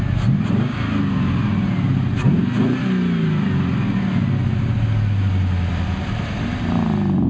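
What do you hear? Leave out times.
Fuel-injected 5.3-litre V8 from a 2001 Tahoe, swapped into a 1970 Chevrolet C10 pickup, running and being revved again and again. The pitch rises and falls with each blip of the throttle.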